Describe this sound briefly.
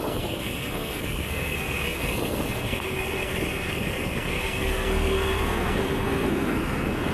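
Motorcycle engine running steadily while riding along a road, under wind rush on the microphone.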